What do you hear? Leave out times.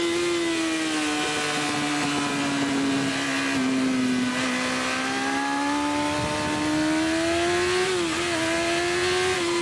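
Yamaha YZF-R6 600 cc inline-four engine at high revs on a track lap, recorded on board with wind noise.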